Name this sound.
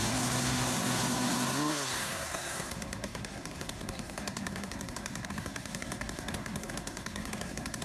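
chainsaw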